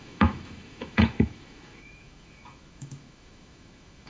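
Computer mouse clicks: three sharp clicks, one about half a second in and two in quick succession a little after a second in, with a faint one near the end.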